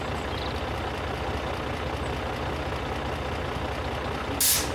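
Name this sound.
truck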